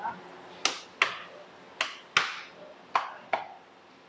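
Paratha dough being stretched by flinging it and slapping it down on a steel worktop: six sharp slaps in three pairs, the pairs about a second apart.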